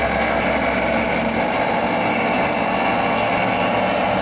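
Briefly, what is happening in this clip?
Heavy-haul truck's diesel engine pulling a multi-axle lowboy trailer slowly past.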